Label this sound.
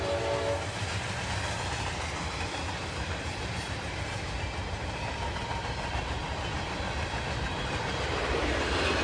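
train horn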